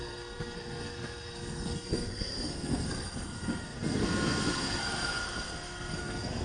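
Electric Blade 330X RC helicopter's rotor and brushless motor whining steadily at flying speed as it lifts off the runway and climbs away. The sound grows louder about halfway through.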